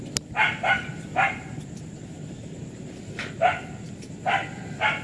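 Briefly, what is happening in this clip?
A dog barking repeatedly, single short barks at irregular intervals. Four short high beeps from a LiPo balance charger come in among them as its buttons are pressed.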